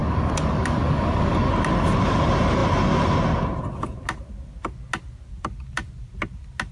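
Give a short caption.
Inside a parked SUV's cabin.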